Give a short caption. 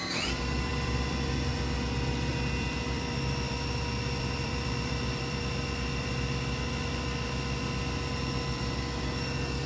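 1999 Viper 950 CNC vertical mill running, its spindle giving a steady high whine.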